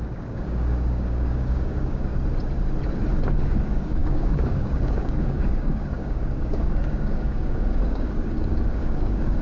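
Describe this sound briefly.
A 4x4's engine running at low speed, heard from inside the cab as the vehicle crawls over rock and climbs out of a river crossing.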